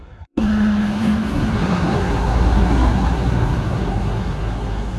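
A heavy truck's engine, almost certainly the water tanker truck pulling away, running loud and close with a deep rumble and a rushing noise; the engine note drops in pitch about one and a half seconds in. The sound starts and stops abruptly at edit cuts.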